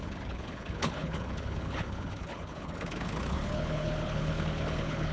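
Tractor diesel engine running, with a sharp knock about a second in and a smaller one a second later. A little past halfway the engine gets louder and holds a steady note.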